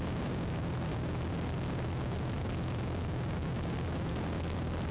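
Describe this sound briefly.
Great Lakes biplane's piston engine and propeller droning steadily in level cruise, with a steady low pitch under a heavy rush of wind noise on the exposed camera microphone.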